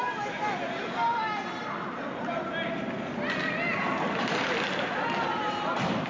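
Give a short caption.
Indistinct voices of spectators and players calling out during an ice hockey game, over skating and stick noise on the ice, with a few sharp knocks of sticks or puck.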